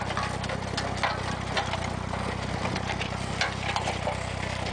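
Tractor engine running steadily as it drives a tractor-mounted trencher cutting a trench, with soil and stones clattering irregularly against the digging gear and discharge chute.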